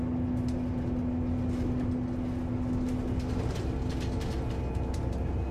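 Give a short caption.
Scania K320UB bus's engine and ZF Ecomat automatic driveline heard from inside the passenger cabin while under way: a steady drone whose tones shift in pitch and strength a few times.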